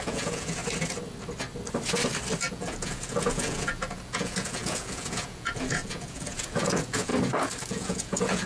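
Phillips screwdriver backing screws out of a metal coolant drain tray, with irregular small metallic clicks and scrapes as the screws turn loose and the parts are handled, and a couple of louder knocks about six and a half seconds in.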